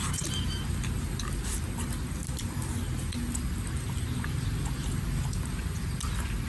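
Steady low rumble, with scattered short clicks and crackles as lettuce leaves are torn and food is chewed.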